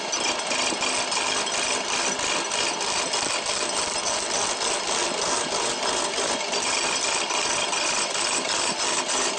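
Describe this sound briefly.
Wood lathe turning a large log while a turning tool cuts into the spinning wood: continuous rough scraping and shaving noise with rapid, repeated clicks as the tool bites the uneven surface.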